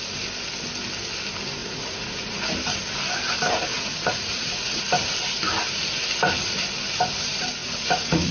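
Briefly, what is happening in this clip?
A spatula stirring and scraping scrambled egg, carrot and leek around a nonstick wok over low heat, with a steady quiet sizzle of frying underneath.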